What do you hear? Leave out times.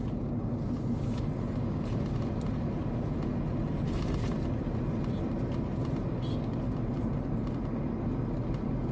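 Steady engine hum and road noise heard from inside a moving car, with a few brief ticks.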